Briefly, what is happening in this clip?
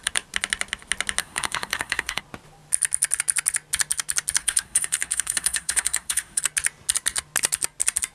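Fast typing on a Keychron Q3 TKL mechanical keyboard fitted with blue clicky switches, put in without lubrication.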